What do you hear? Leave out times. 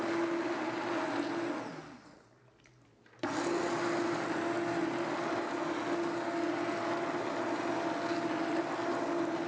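600 W Bosch ErgoMixx MSM66150 hand blender motor running in a pot of soup.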